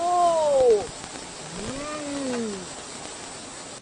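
A voice giving two long cries, each rising and then falling in pitch over about a second, the first louder than the second.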